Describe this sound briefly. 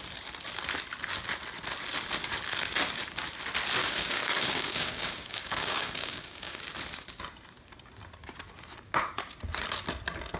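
Plastic shrink-wrap on a DVD case being slit with a box cutter and torn off.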